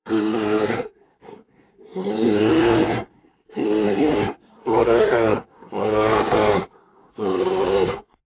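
Brown bear growling: six loud growls in a row, each about a second long, with a couple of brief, quieter sounds between the first two.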